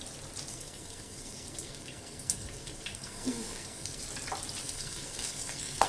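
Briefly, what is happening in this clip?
Hot fat sizzling in a frying pan.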